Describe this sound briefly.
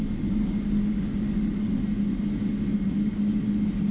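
Cabin noise of a Boeing 777-300ER taxiing with its GE90-115B engines at idle.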